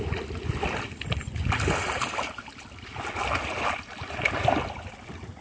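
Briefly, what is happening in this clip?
Small waves lapping on a sandy shore in irregular, uneven surges, with wind on the microphone.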